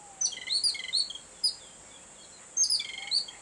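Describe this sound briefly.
A babbler giving short, harsh chattering calls, one after another in quick clusters: the excited alarm of a babbler that has seen a cat.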